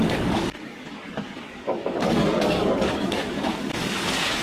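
Splashing of a diver entering pool water head first off a springboard, ringing in a reverberant swimming hall. A second, longer stretch of splashing and churning water comes about two seconds in.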